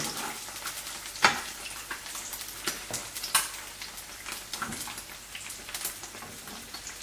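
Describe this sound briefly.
Eggs frying in oil in a pan, a steady sizzle, with a metal spoon clinking and scraping against the pan many times as it works the eggs.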